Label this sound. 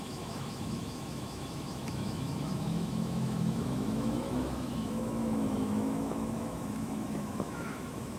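vehicle engine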